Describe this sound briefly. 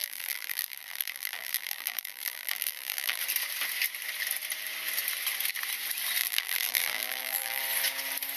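Rear-loader garbage truck's packer working trash in the hopper, with clattering, cracking and crunching of refuse. A humming whine rises in pitch several times as the packing mechanism runs.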